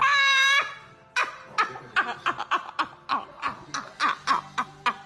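A short high-pitched cry, then a person laughing hard in rapid, even bursts, about four a second.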